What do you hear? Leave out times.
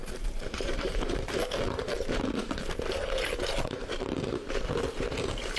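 A person biting and chewing crunchy white ice close to the microphone: a loud, continuous stream of crisp crunches and crackles.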